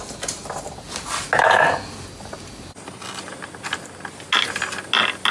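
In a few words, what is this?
carrots in pot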